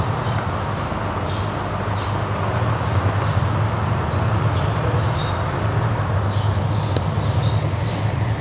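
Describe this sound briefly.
Steady low background hum.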